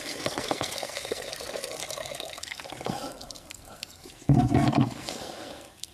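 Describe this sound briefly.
Water and soaked pellets poured from a bucket into a mesh strainer.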